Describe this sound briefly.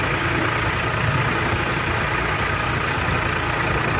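Tractor engine running steadily while pulling a groundnut seed planter, heard close up on the machine.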